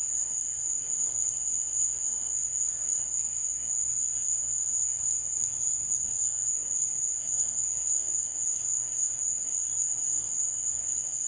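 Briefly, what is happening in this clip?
Night insects singing in chorus: one high, continuous trill with a steady, regular pulse.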